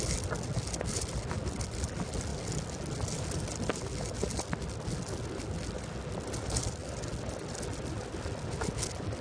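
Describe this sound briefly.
Wind buffeting the microphone and tyre rolling noise from a faired recumbent bicycle riding at about 35 km/h on rough asphalt, with frequent small knocks and rattles.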